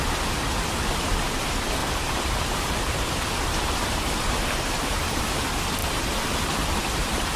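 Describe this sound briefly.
Steady rushing of water, an even hiss across low and high pitches that holds one level throughout, with no separate swells or breaks.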